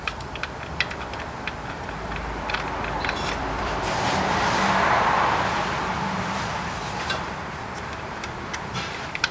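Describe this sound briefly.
Scattered light metallic clicks of a hand tool working the bolts of the Haldex coupling's filter cover.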